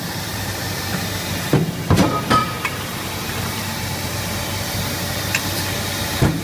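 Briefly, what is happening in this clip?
Automated sheet-metal production line for chest-freezer side panels at work: irregular sharp clanks and knocks from the machine over a steady factory hum, with short bursts of hissing air from its pneumatics.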